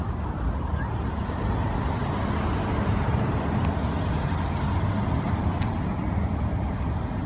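Road traffic on the street beside the field: a low, steady motor-vehicle rumble that grows louder about one and a half seconds in.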